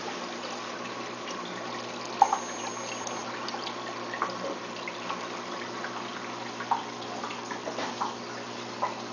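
Aquarium filter running: a steady hum with water trickling and scattered small drips or bubble pops, the sharpest about two and a half seconds in.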